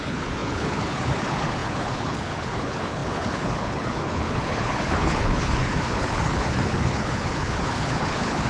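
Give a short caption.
Sea surf washing onto a rocky shore, a steady rush that swells and eases, with wind buffeting the microphone.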